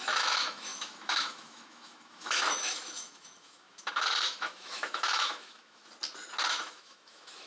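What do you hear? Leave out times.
1947 Harley-Davidson knucklehead V-twin being kick-started.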